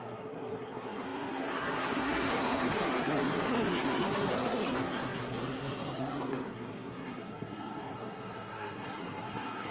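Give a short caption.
A field of race car engines on a short oval, heard from the grandstand.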